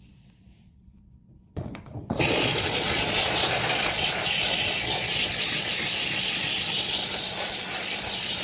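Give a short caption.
Kärcher SC3 steam cleaner jetting steam from its hand nozzle.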